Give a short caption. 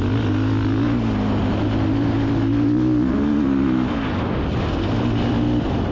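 KTM four-stroke single-cylinder dirt bike engine heard on board, its note climbing and dropping again and again as the throttle is opened and closed along a dirt track.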